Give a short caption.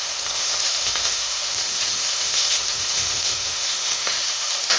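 Chopped onion, garlic, ginger and green chillies sizzling steadily in hot oil in a pressure cooker, with scattered sharp crackles and pops.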